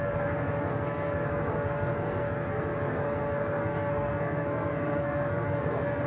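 Ship's machinery running steadily: an even rushing noise with a constant whine held on one pitch.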